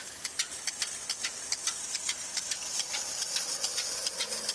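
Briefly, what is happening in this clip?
Tractor diesel engine running steadily, driving a belt-driven centrifugal irrigation pump through its PTO shaft and a large pulley wheel.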